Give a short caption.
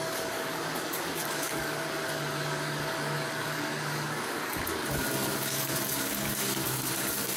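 Shark DuoClean upright vacuum running steadily with its brushroll on a rug, sucking up confetti and glitter, with a few sharp clicks and crackles as bits of debris are pulled in.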